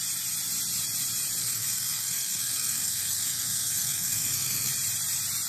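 Aerosol air filter oil spraying from a can onto a foam air filter: one long, steady hiss.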